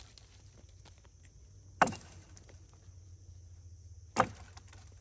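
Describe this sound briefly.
Council Tool Velvicut Boy's Axe chopping into a felled tree.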